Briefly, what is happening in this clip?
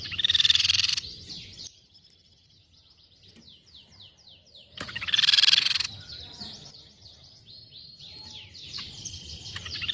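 Crescent-chested babbler (tepus pipi perak) calling.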